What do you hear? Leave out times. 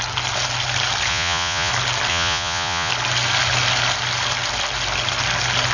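Marinated chicken pieces deep-frying in hot oil in an aluminium kadai.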